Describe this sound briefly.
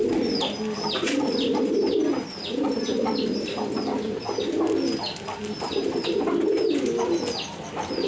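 Domestic pigeons cooing continuously in a pulsing chorus, with many short, high chirps from small birds repeating over it.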